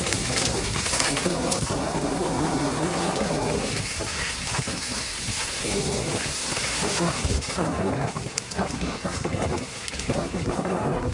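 Wind buffeting the microphone of a camera on a mountain biker riding fast down a dirt trail, with the bike knocking and rattling over the bumps, more often in the second half.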